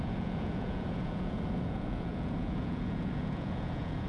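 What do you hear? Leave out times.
Motorcycle riding at steady cruising speed: a constant engine hum under heavy rushing wind noise on the microphone.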